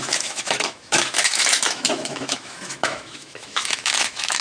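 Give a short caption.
A foil wrapper crinkling and a small plastic chocolate-bar-shaped toy case clicking as hands open it: a run of irregular rapid crackles and clicks.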